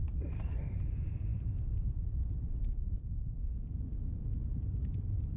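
Steady low rumble with a couple of sharp clicks about two and a half seconds in, as pliers work on crimp wire connectors.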